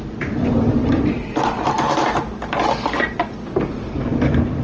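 A kitchen cutlery drawer being opened and metal forks and spoons clinking and clattering as a fork is taken out, loudest about one and a half seconds in.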